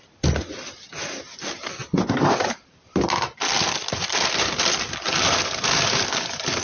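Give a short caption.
A small plastic measuring cup scooping dry wheat semolina and pouring it into a plastic bag.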